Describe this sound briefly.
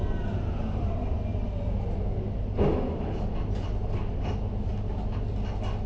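Ship-to-shore container crane's trolley and hoist drives running, heard from the operator's cabin: a steady low drone with electric-drive whines that slide up and down in pitch as the speed changes. Scattered clicks and two knocks.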